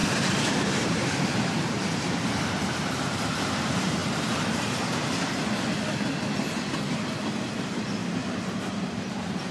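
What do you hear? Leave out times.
Norfolk Southern double-stack intermodal freight cars rolling past close by, a continuous rumble and rattle of steel wheels on rail.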